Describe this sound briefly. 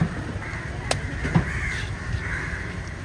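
Crows cawing several times over a steady low rumble, with a few sharp knocks in between.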